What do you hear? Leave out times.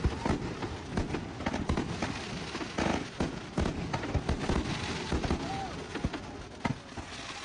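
Aerial fireworks display.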